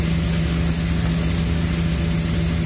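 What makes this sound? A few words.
ferry engine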